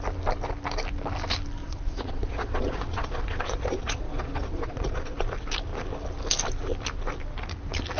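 Close-miked eating sounds: wet chewing, lip smacks and sticky finger-licking clicks as chicken curry and rice are eaten by hand, with a few sharper smacks spread through and a steady low hum underneath.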